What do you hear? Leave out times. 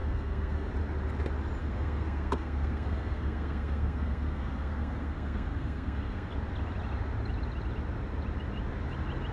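Steady low outdoor rumble of traffic and wind.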